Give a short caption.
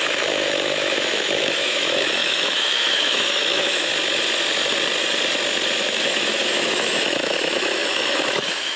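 Battery-powered Tietoc mini chainsaw with a 6-inch bar cutting mesquite logs.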